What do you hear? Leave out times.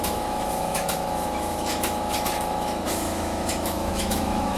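Hiroshima Electric Railway 800-series tram running, heard from inside the car: a steady whine from its armature-chopper control and traction motors over a low rolling rumble, with frequent sharp clicks and knocks from the running gear.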